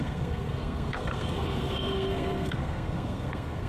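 Cast net being handled over a plastic bucket: a handful of sharp clicks and taps as the net's lead sinkers and mesh knock against the bucket while fish are worked free, the loudest a little over a second in, over a steady low rumble of background traffic.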